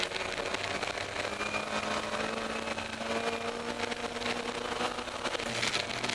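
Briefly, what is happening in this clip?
Austin Mini Cooper race car's four-cylinder A-series engine heard from inside the cabin, running hard at racing revs. Its pitch drops and climbs again a few times as the driver changes gear and brakes for corners, over a steady rush of wind and road noise.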